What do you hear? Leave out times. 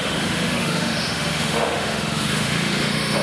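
Auto-rickshaw engine running steadily amid street traffic noise, with two brief breaks in the sound.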